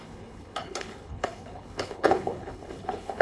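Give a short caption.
Phillips screwdriver driving small metal screws into the collar of a pedestal fan's base: irregular metallic clicks and scraping as the screws are turned and tightened.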